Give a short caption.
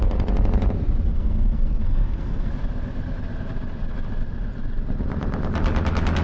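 Scania 164L 480 V8 truck engine running through an open exhaust pipe, with a rapid staccato exhaust beat as the truck is driven. Its note swells and fades several times.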